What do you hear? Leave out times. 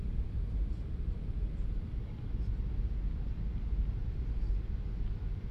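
Steady low rumble of airliner cabin noise, engines and rushing air heard from inside the cabin, as the plane descends on approach to landing.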